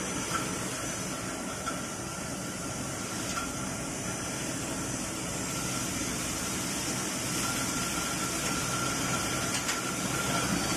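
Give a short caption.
Hirung EL75LL CNC lathe running steadily while its turret tool turns a metal workpiece.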